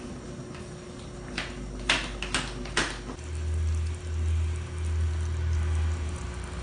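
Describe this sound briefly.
Pot of chicken tinola, a ginger chicken soup, boiling: a steady bubbling, watery hiss over a faint steady hum.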